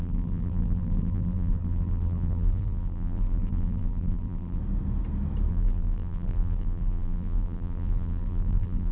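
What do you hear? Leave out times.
BMW X5 on the move in traffic: a steady low engine and road rumble whose pitch steps up and down a few times as the speed changes.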